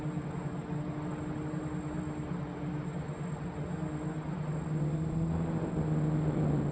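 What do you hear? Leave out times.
ArduCopter quadcopter's electric motors and propellers whirring, heard from the onboard camera.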